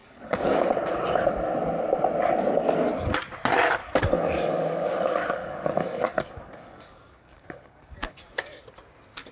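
Skateboard wheels rolling on a concrete skatepark surface, a steady rumble broken by sharp clacks of the board against the concrete, the loudest about three and a half seconds in. The rolling fades out about six and a half seconds in, leaving a few isolated clacks.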